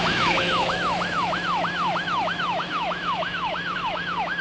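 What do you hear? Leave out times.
Police siren in a fast yelp.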